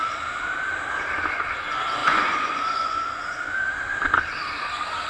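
Electric go-kart's motor whining, its pitch slowly climbing as the kart accelerates and falling back, twice. Two sharp knocks, about two and four seconds in, come where the pitch drops.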